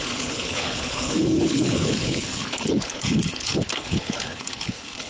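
Mountain bike ridden fast on a leaf-strewn dirt singletrack: tyre noise and wind rush, with a run of sharp clicks, knocks and rattles from the bike over bumps about three to four seconds in.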